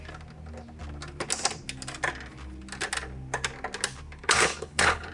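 Irregular small clicks and plastic rattles as the front cover of a DVD player's disc tray is pried at to release its two clips.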